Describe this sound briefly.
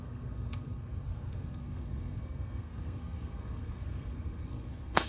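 A golf club striking a teed-up ball on a tee shot.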